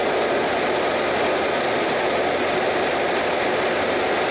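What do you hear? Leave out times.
Single-engine light aircraft's piston engine and propeller running steadily in cruise, heard from inside the cabin as a loud, even drone mixed with airflow noise.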